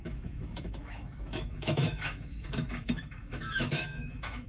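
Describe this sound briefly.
Plastic clicks and knocks of a round waste-bin lid being handled and its flap pushed open.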